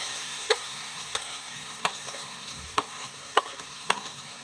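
Chopped onions sizzling in hot oil in a steel kadai, a steady hiss, while a steel spoon clicks sharply against the plate about seven times as the onions are scraped off into the pan.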